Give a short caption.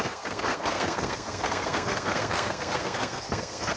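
Indian train running at speed, heard from its open window: a steady rumble of wheels on rails with a rapid, irregular clatter, and wind buffeting the microphone.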